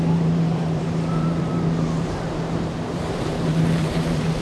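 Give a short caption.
Pontoon boat's outboard motor running with a steady hum that fades in and out, over the rush of choppy waves and wind.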